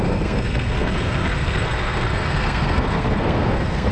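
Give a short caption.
Radio-controlled car driving fast along asphalt, heard from a camera riding on it: a steady rumble of tyres on the road and wind on the microphone, with a high motor whine that rises and falls with the throttle.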